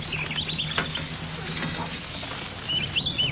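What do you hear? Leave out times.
A small bird chirping: short, quick high calls in a few clusters, over a steady background hiss.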